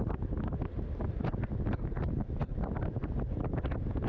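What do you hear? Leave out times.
Heavy wind buffeting the microphone of a camera on an electric scooter moving at around 40 to 55 km/h: a loud, steady, deep rush, broken by frequent small clicks and knocks.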